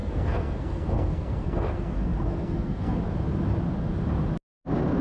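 Metro station noise: a steady low rumble with faint sounds in the background. It cuts out briefly about four and a half seconds in.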